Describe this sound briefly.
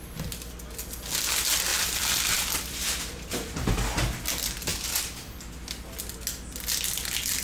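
Foil trading-card pack wrappers crinkling and crackling in irregular bursts as packs are opened and the cards handled.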